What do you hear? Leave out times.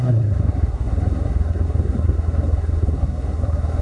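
2013 Honda CB500X's parallel-twin engine running as the bike rides a dirt road, with a hiss of wind.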